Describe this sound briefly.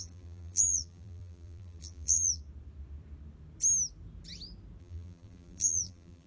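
Purple sunbird giving short, sharp falling chirps, a dozen or so at irregular intervals, some much louder than others, over a low steady background rumble.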